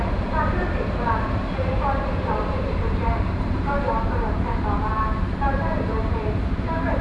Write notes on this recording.
From the station hall, Then walk towards the direction of the station platform